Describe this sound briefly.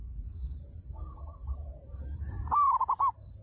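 Zebra dove (perkutut) cooing.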